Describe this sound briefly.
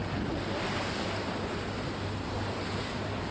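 Wind buffeting the microphone and water rushing past the hull of a moving boat, over a steady low engine hum.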